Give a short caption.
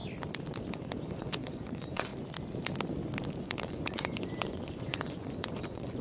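Log fire crackling in a fireplace: irregular sharp pops and snaps over a low, steady rush of burning.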